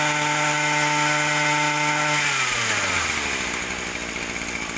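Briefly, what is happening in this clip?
Tanaka TCG24 24cc two-stroke brush-cutter engine being pull-started.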